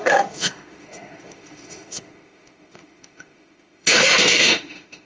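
Short rustles and light knocks as a handful of mint leaves goes into a steel mixer-grinder jar. The loudest, a rustle lasting under a second, comes about four seconds in.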